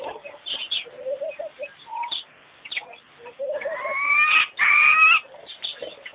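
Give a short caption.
Wild birds calling at a waterhole: a mix of chirps and repeated short notes.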